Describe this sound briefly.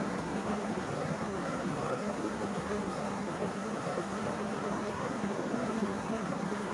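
Steady rushing of flowing river water, an even wash of noise that doesn't change.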